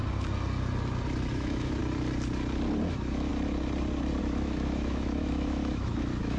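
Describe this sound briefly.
Dual-sport motorcycle engine running under way, its pitch dipping and rising with the throttle several times.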